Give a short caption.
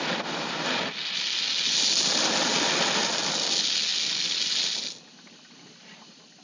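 HHO (oxyhydrogen) torch flame turned up high and burning with a loud rushing hiss.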